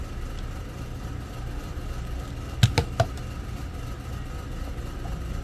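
Three small, sharp clicks in quick succession about two and a half seconds in, as a fishing float rig with its hook and weight is set into a small glass tank of water, over a steady low hum.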